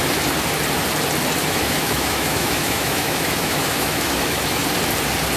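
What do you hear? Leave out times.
Heavy rain pouring steadily.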